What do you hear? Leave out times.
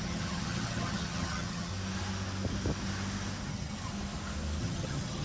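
Shacman F3000 dump truck's diesel engine pulling the truck along, heard inside the cab. Its low note changes in steps several times as the driver works through the gears.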